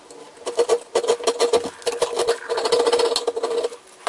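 Flat metal file rasping on a laminated wooden knife handle held in a vise, in quick repeated scratchy strokes that start just under a second in.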